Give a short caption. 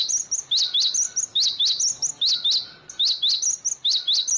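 Cinereous tit (gelatik batu) singing.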